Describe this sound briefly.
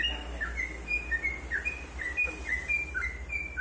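Caged lovebird of the pale 'falk' colour mutation singing.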